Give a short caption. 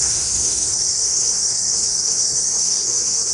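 Steady high-pitched chorus of insects chirping in summer grassland.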